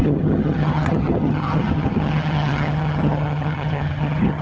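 A pack of Holden Gemini race cars with four-cylinder engines, droning steadily in the distance. Wind rumbles irregularly on the microphone through the first few seconds.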